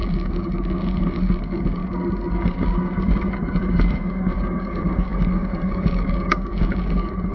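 Magnum Premium electric bike riding along a paved road: a steady rush of wind on the microphone and road rumble, with a steady hum underneath. There are a few light rattles and one sharp click about six seconds in.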